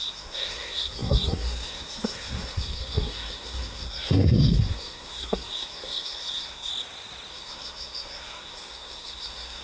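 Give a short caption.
Crickets chirping in short repeated trills over a steady high insect drone, with rustling and several low thumps.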